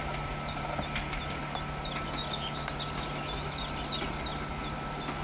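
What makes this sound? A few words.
steam train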